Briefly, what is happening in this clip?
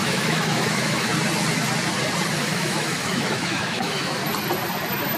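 Steady outdoor background noise like distant road traffic.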